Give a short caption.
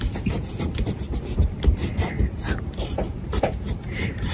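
Fingertips rubbing crayon into drawing paper, smudging white into blue to blend it: faint, irregular scraping strokes.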